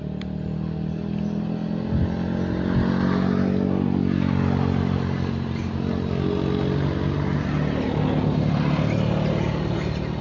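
A motorcycle passes along the road. Its engine grows louder to a peak about four seconds in and then fades, and a second engine swells and fades again later on.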